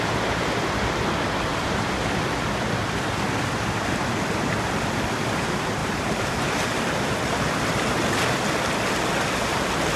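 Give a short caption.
Small rocky brook rushing steadily over stones and a low cascade.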